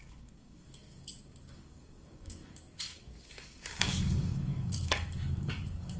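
Scattered light clicks and ticks from hands handling peeled pomelo segments over a ceramic plate. About three and a half seconds in, a low steady rumble joins the clicks.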